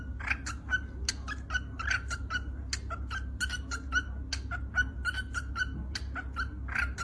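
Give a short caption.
Female cockatiel calling.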